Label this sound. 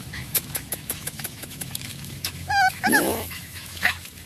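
puppy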